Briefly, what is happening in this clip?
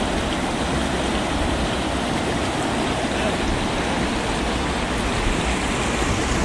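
Steady rushing of floodwater from the River Stour in flood at the mill.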